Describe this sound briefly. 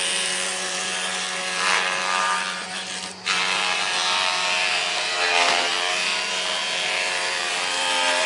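Combination jointer-planer's cutterhead running and planing boards fed across it, a loud steady machine whir and cutting noise whose pitch sags now and then as the wood is pushed through.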